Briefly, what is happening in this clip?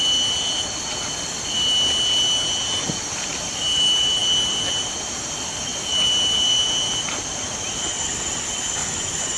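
Insects in the forest keep up a steady high-pitched whine.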